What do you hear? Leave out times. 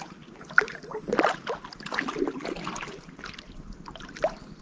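Water splashing, trickling and dripping around a kayak drifting down a shallow river, in many small irregular splashes.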